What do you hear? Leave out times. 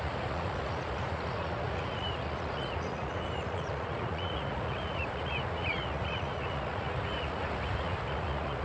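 Steady wind noise.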